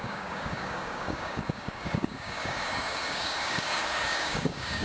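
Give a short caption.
Boeing 757's twin jet engines running as the airliner rolls along the runway: a steady jet roar with a thin high whine, slowly growing louder.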